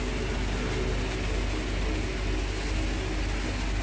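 A steady low machine hum with hiss, unchanging throughout.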